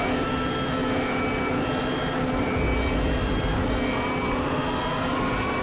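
Loud, distorted mock emergency-alert alarm: a harsh wall of noise over a steady low drone, with short high beeps alternating between two pitches about twice a second. Rising siren tones come in about four seconds in.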